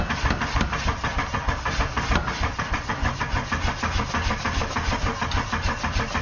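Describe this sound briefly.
Mechanical power hammer running and pounding a red-hot iron bar on its anvil die in rapid, steady, evenly spaced blows.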